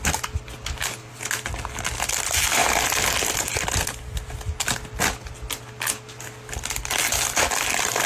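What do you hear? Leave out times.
Crinkling and tearing of a Panini Mosaic football cello pack's plastic wrapper as it is ripped open, with the cards rustling and clicking in the hands.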